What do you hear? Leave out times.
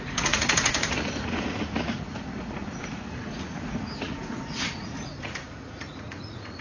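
Sectional garage door rolling open.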